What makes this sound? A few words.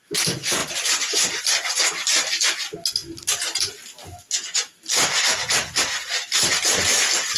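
shovel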